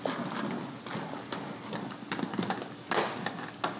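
Inline skates on a concrete sidewalk: faint rolling with irregular clacks, one louder about three seconds in.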